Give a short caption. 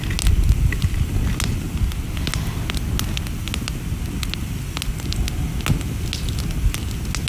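Outdoor wood fire crackling, with sharp pops at irregular intervals over a low steady rumble.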